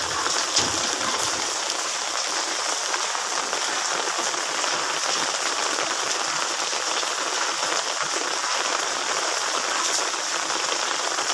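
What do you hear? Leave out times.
Steady rain falling, a dense even hiss of drops.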